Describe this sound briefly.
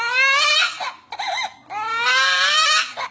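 Amazon parrot mimicking a crying baby.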